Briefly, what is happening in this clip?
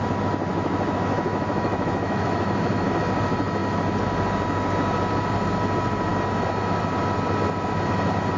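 Helicopter's engine and rotor running steadily, heard from inside the cabin while it sits on the pad, a constant whine over an even rumble.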